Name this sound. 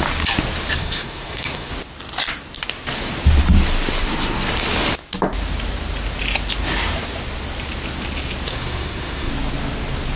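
tape and scissors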